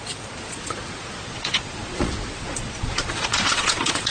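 A few light clicks as small plastic parts are set down on a table, then, from a little past halfway, a rapid run of crinkling and rustling as small plastic parts bags are rummaged in a cardboard box.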